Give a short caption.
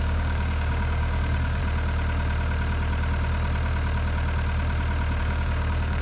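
An engine idling steadily: an even, unchanging drone with a strong low hum and no change in speed.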